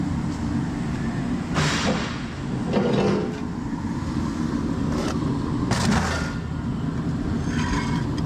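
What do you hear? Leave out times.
Scrap metal clanking as aluminium wheels and a bucket of scrap pieces are set down on a steel floor scale.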